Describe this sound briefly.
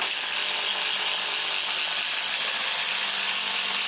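Makita cordless drill boring through a wooden wall stud.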